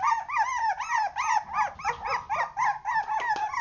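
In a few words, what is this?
puppy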